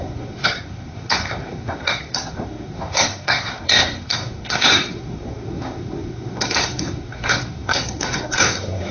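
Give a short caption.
Small metal spanners clicking and tapping against the carburettor and throttle-cable fitting of a brush cutter engine, in irregular sharp clicks with a few louder clinks.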